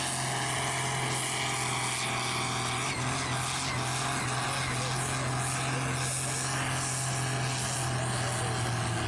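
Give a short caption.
Ford tractor's diesel engine running hard at a steady high speed under full load while it drags a tractor-pulling sled, its exhaust note holding level.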